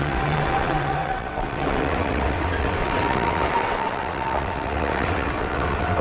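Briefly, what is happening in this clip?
KiHa 40 diesel railcar train pulling away and passing a level crossing, its diesel engine giving a steady low rumble.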